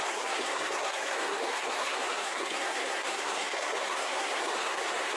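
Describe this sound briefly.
A shallow stream running, a steady, even rush of flowing water.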